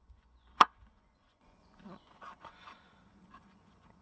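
Knife blade chopping through a mushroom onto a spalted beech board: one sharp chop about a second in, then faint soft cutting and handling sounds.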